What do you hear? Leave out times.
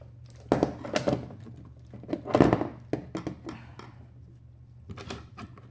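Plastic centrifuge door-lock assembly and its wiring being handled and fitted into the housing: scattered clicks and rattles.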